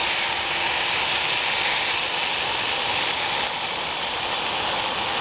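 Compressed air hissing steadily as it is forced through a small 3D-printed PLA rocket combustion chamber, feeding the burning PLA fuel.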